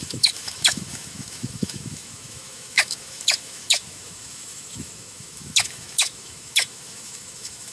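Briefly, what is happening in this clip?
A baby macaque chewing and smacking on small fruit, making sharp, irregular wet clicks, sometimes in quick pairs.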